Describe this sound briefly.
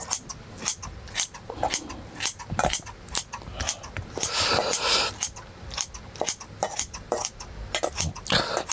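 Kitchen scissors snipping seasoned vegetable side dishes in a stainless steel bowl of rice: a long run of sharp, irregular snips and clicks, with the blades now and then clinking against the steel bowl.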